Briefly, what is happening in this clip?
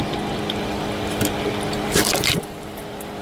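Wires being handled and twisted together by gloved hands while splicing a car's wiring loom: scattered soft rustles and clicks in several short clusters.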